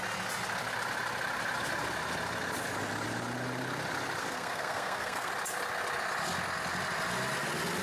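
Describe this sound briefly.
Heavy truck diesel engines revving through straight exhaust pipes, the note rising and falling again and again.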